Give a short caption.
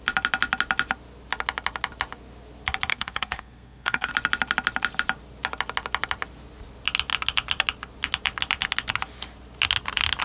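Typing on a Monstargear Sangeo60 custom mechanical keyboard with an aluminium plate, lubed 55 g Durock POM linear switches and PBT keycaps.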